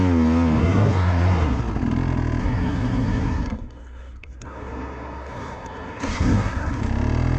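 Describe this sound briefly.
Enduro dirt bike engine revved up and down again and again under blips of the throttle while climbing a rocky trail.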